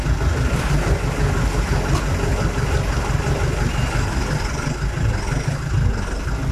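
Twin engines of a Jeanneau NC 37 motor yacht running at low speed as a steady low rumble, while the boat manoeuvres slowly out of its berth.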